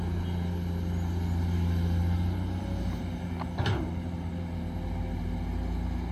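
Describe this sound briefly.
Diesel engines of an excavator and dump trucks running steadily, with a few sharp knocks.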